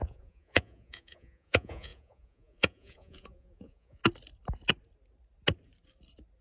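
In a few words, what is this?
knocking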